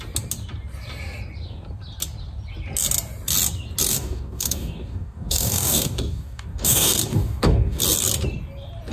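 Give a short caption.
Socket ratchet clicking in repeated strokes as it turns the forcing screw of a steering wheel puller to draw a part off the steering column.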